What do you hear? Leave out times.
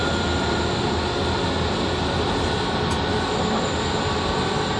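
Electric locomotive running, heard from the cab, with a steady rumble and a whine whose pitch rises slowly as the train gathers speed.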